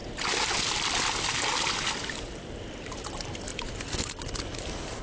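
Water streaming and splashing off a mesh fishing keepnet as it is lifted out of the river, loud for about a second and a half, then settling into dripping and trickling with scattered small ticks.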